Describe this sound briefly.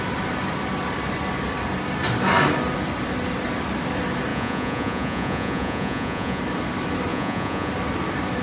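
Horizontal hydraulic baler running: a steady machine hum from its motor and hydraulic pump.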